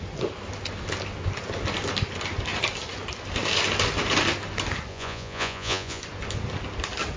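Folded banana-leaf petals rustling and crackling faintly under the fingers as they are pressed into place, with scattered small clicks and a louder crinkly rustle about three and a half seconds in.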